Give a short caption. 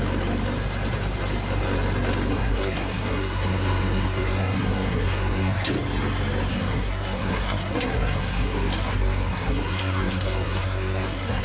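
Hydraulic excavator's diesel engine running steadily under load, heard from inside the operator's cab as the boom and bucket work.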